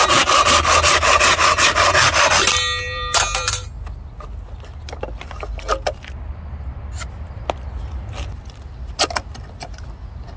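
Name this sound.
hand saw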